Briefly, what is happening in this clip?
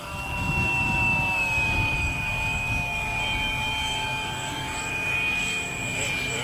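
Radio-controlled model plane's motor and propeller droning in flight as it passes low, the pitch sinking slowly.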